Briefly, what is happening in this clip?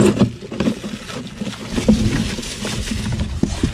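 Crinkling of a plastic bag and scraping on a styrofoam ice box as a live mud crab is pushed down into it among ice, with a jumble of small clicks and knocks.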